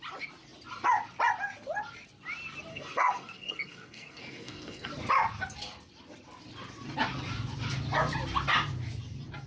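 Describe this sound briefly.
Caged kennel dogs barking in short, scattered barks.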